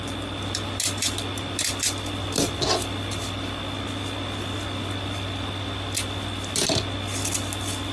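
Scattered sharp clicks and snaps of hands working ribbon and craft tools, the loudest about two and a half seconds in and a double snap about six and a half seconds in, over a steady background hum.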